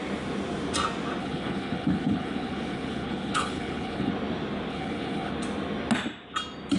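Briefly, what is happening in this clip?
A metal utensil knocking against a stainless steel mixing bowl as flour is spooned into a yeast dough and whisked in: a few light clinks.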